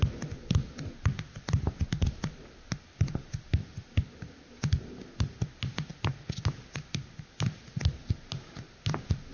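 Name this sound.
sticky fingers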